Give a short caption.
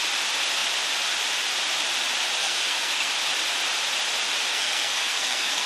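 Waterfall: a steady, even rush of falling water, with no change in strength.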